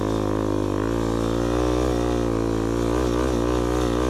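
Quad (ATV) engine running at fairly steady revs while being ridden, its pitch wavering slightly with the throttle.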